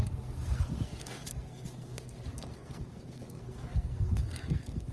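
Scuffs and a few light knocks as a metal spade anchor is handled and set down into a sand trench, over a low wind rumble on the microphone.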